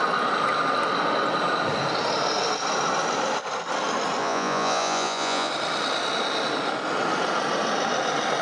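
Radio-controlled model trucks running: a steady whine of small motors and gears that drifts up and down in pitch.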